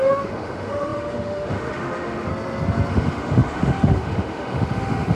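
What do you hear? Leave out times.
Sur-Ron X electric dirt bike's motor whining as it accelerates, the whine rising steadily in pitch with speed.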